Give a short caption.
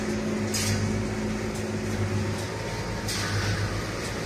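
V-S45 cable granulator running: a steady machine hum with a constant low drone.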